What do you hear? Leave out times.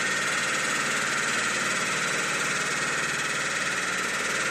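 Remote-controlled concrete floor saw running steadily at constant load, its blade cutting concrete with a continuous grinding whine over the machine's drone.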